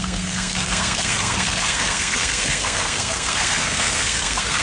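Steady splashing and trickling of water from a garden fountain. The last note of a pedal harp dies away in the first second or two.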